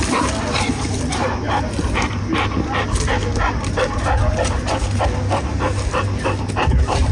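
A dog panting, short quick breaths repeating steadily.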